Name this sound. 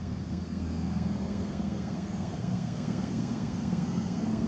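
engine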